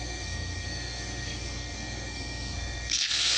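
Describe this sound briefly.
Aerosol can of whipped cream spraying.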